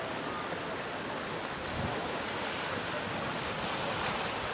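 Ocean surf washing over rocks and sand: a steady rush of small waves.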